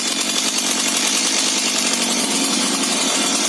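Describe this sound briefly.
Brand-new Stihl MS 170 chainsaw's small two-stroke engine running steadily on its first start.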